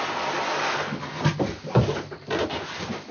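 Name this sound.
scuffle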